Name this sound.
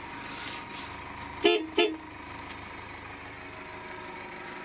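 vehicle horn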